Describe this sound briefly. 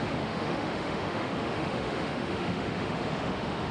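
Heavy surf breaking over shoreline rocks: a steady, loud rush of white water without let-up.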